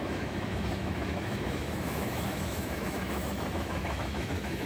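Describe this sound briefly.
Tank cars of a Union Pacific manifest freight train rolling past close by: a loud, steady rumble of steel wheels on rail, with clickety-clack as the wheels pass over the rail joints.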